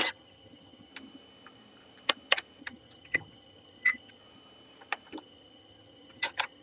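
Scattered sharp clicks and taps, some in close pairs, as test-lead plugs are moved between the jacks of a Fluke 87V multimeter and its rotary dial and buttons are worked, to check whether the current-range fuse has blown. About three and a half seconds in there is one short beep. A faint steady high whine sits underneath.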